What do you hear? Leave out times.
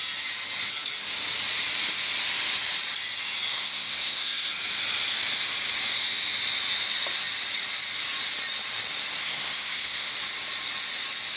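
Welding arc burning continuously on a steel pipe joint: a steady, even hiss mostly in the upper range.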